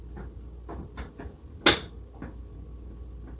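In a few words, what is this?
spoon on pot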